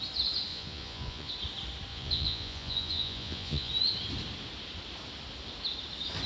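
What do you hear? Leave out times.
Small birds chirping in short, repeated calls over a steady low rumble.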